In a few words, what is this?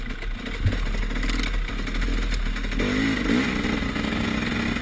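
dirt bike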